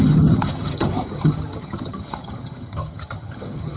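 Low rumble of wind on the microphone dying away in the first half second, then a quiet stretch of scattered small clicks and knocks, the sharpest about a second in.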